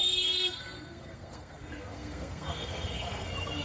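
A vehicle horn sounds once, loud and steady for under a second at the start, and a fainter horn tone returns near the end, over street traffic noise.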